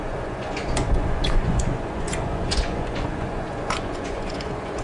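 A handful of faint, scattered clicks and ticks as small metal parts and hand tools are handled inside an iPhone X during disassembly, with its components being disconnected to free the logic board.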